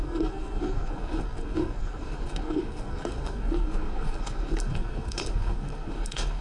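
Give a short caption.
Smoked Chinese loess clay being bitten and chewed: sharp cracks as the dry clay snaps between the teeth.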